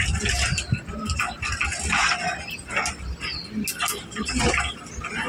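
Budgies pecking at fresh coriander on a cage floor: a scattered run of faint sharp ticks and clicks from their beaks, with a few short chirps.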